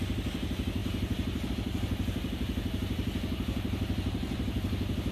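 Air compressor running steadily with a fast, even chugging, pumping up the pressure tank of a homemade air gun.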